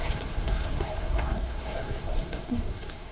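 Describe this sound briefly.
Light clicking and ticking of a metal pick against an African land snail's shell, with its blue blood dripping into a plastic measuring jug.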